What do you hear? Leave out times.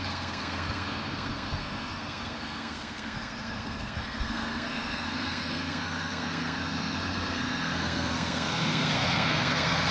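Northern Class 156 diesel multiple unit pulling away under power.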